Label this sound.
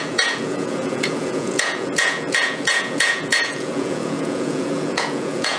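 hammer on anvil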